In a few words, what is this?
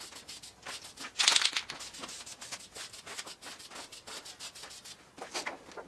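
spray can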